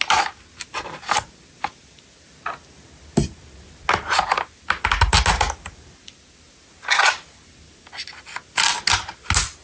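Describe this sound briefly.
Hands handling a plastic wireless keyboard on a desk: scattered light clicks, taps and rustles as AAA batteries are fitted into its battery compartment.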